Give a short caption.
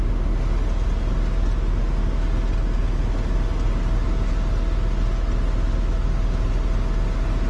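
Helicopter running in flight, heard from on board: a loud, steady drone heaviest in the low end.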